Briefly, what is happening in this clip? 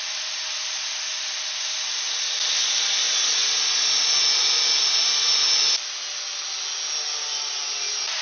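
Corded angle grinder running against the steel motorcycle frame with a high whine.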